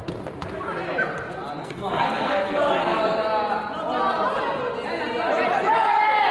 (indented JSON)
{
  "title": "Campiello Pisani, Venezia VE, Italy - Campiello Pisani",
  "date": "2022-09-17 14:00:00",
  "description": "Kids playing football in the campo outside the conservatory of Venice.\nTascam portable recorder + Soundman OKM",
  "latitude": "45.43",
  "longitude": "12.33",
  "altitude": "9",
  "timezone": "Europe/Rome"
}